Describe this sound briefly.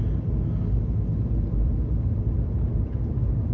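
Steady low rumble of a vehicle's engine and tyres, heard from inside the cabin while driving on a snow-covered road.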